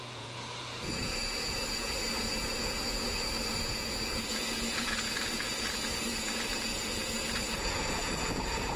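Mountain bike rolling fast on a rough country road: tyre rumble and road noise with wind buffeting the microphone, getting suddenly louder about half a second in and staying loud.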